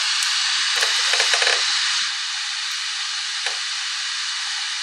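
Small laptop blower fan running on adapter power, a steady airy hiss that drops slightly in level a little over one and a half seconds in. It keeps spinning instead of stopping after about five seconds, the sign that the CPU-circuit fault is cleared now that the displaced diode is back in place.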